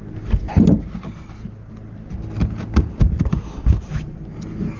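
Several knocks and clicks over a low rustle: hands reconnecting the car battery in the trunk and pushing the trunk carpet back into place. The loudest knock comes about a second in, and a few sharper clicks follow around three to four seconds in.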